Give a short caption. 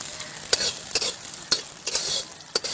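Cashew nuts frying in hot ghee in a metal kadai.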